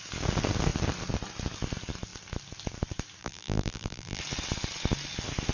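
Chopped onion hitting hot ghee in a steel frying pan and sizzling with many sharp crackles, the sizzle jumping up about a third of a second in. The onion is being stirred with a wooden spatula.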